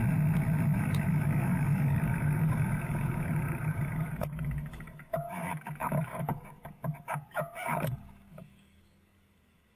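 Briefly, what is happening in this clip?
Steady wind and road rumble on a bicycle-mounted camera while riding in traffic.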